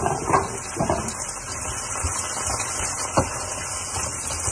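Chopped onions frying in a pan with a steady sizzling hiss. Several sharp knocks of a knife, cutting board and wooden spatula against the pan, the loudest right at the start.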